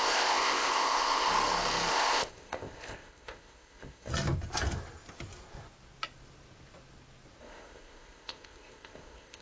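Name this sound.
reciprocating saw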